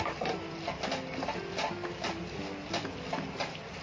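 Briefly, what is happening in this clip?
A spatula scraping and tapping against a nonstick frying pan in quick, irregular strokes as it stirs sautéed onion, capsicum and tomato coated in spice powders.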